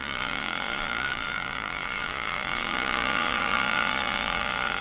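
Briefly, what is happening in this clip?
Kawasaki Prairie ATV engine running under way.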